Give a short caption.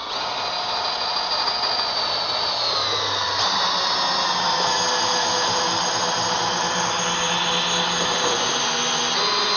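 Cordless drill running continuously on a long extension, cranking the sled lift's bulldog jack to raise a snowmobile.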